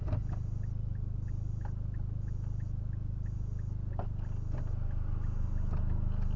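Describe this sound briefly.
Mazdaspeed 3's turbocharged four-cylinder idling at a standstill, a steady low hum heard from inside the cabin.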